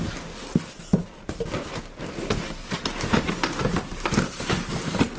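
Cardboard shipping box being handled and its flaps pulled open: an irregular run of scraping, rustling and small knocks of cardboard.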